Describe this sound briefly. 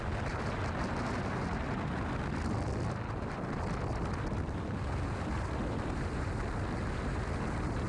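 Loud, steady rush of freefall wind buffeting a skydiver's helmet-mounted camera microphone.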